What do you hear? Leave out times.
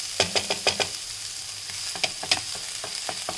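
Shredded cabbage and green capsicum sizzling steadily in a nonstick kadai.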